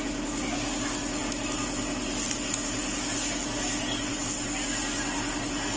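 Steady mechanical hum, unchanging throughout.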